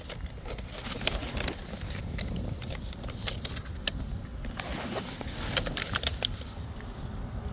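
Scattered sharp clicks and taps over a steady low rumble, like a handheld phone being handled near the mic.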